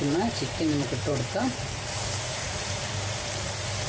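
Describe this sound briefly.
Speech in short phrases over a steady background hiss.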